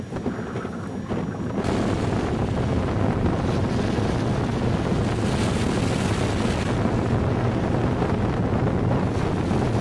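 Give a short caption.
Waves breaking and washing up a sandy beach, with wind buffeting the microphone as a low rumble.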